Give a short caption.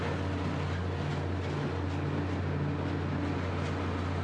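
Loram C21 rail grinder passing close at low speed: a steady diesel engine drone under the noise of wheels rolling and clicking over rail joints.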